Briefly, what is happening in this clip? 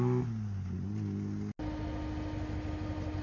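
Rally cars' engines revving hard as they come up the stage, the pitch climbing again and again through the gears.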